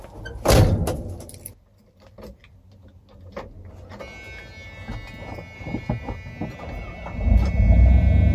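A heavy door thump, then keys jingling; a steady buzz comes on and the starter cranks. Near the end the 1981 Dodge Ram 150's 318 V8 catches and runs loud through its exhaust with the muffler removed.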